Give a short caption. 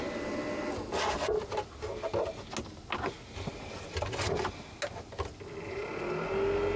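Cooking sounds as eggs are made.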